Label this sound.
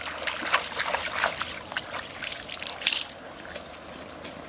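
water splashing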